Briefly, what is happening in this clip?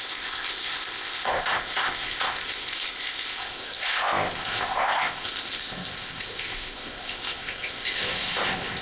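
Rice sizzling in a hot cast iron skillet as a spoon stirs it, with a steady frying hiss.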